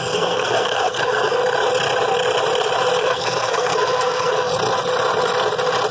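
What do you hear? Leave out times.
Scroll saw running and cutting rings out of a pine board: a steady mechanical buzz with the blade rasping through the wood.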